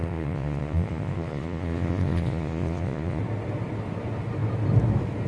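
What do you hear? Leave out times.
Steady low rumble of a car's engine and tyres on the road, heard inside the cabin while driving.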